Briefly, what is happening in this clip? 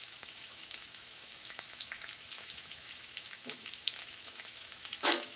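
Bacon frying in its fat on the hot steel plate of a Blackstone 22-inch tabletop griddle, a steady sizzle with fine crackling.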